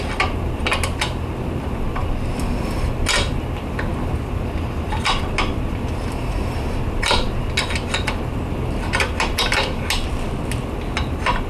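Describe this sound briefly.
Light metallic clicks and taps at irregular intervals as an AN wrench is repositioned and turned on the hex of a hose-end fitting, snugging it down in a vise. A low steady hum runs underneath.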